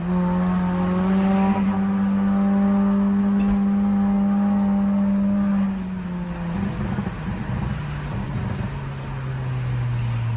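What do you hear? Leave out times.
Decatted Honda CR-Z's 1.5-litre four-cylinder with an aftermarket air intake, heard from inside the cabin, pulling steadily at high revs.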